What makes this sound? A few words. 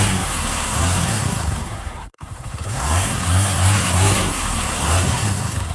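torch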